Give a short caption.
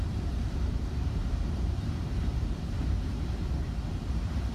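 Steady low rumble heard inside a passenger rail coach.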